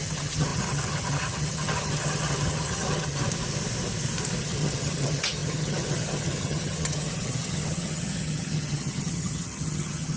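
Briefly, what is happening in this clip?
A few sharp clicks and snaps.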